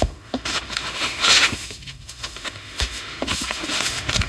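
Cellophane wrapper crinkling and tearing as a stack of trading cards is unwrapped, with scattered light clicks and taps of handling; one sharper click about three seconds in.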